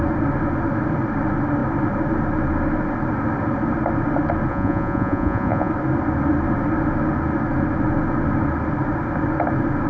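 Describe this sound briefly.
Steady in-cabin road and engine noise of a Porsche Cayenne S driving at speed on a snow-covered highway.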